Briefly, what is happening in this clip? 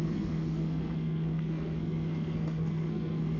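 Jet airliner heard from inside its cabin, engines running on the ground: a steady, loud drone with a low hum over a rumble.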